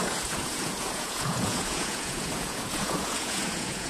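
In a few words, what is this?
lake waves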